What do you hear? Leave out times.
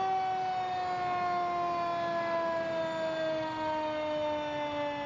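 Fire truck's mechanical siren winding down.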